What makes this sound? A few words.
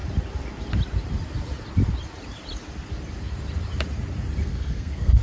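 wind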